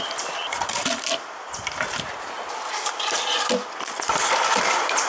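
Cut logs knocking and scraping against each other and against upright wooden stakes as they are stacked into a log fire reflector wall: a string of sharp wooden knocks, the loudest about a second in and near the end.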